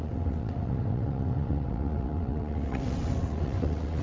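Steady low hum of room background noise, with a faint sharp click about three seconds in.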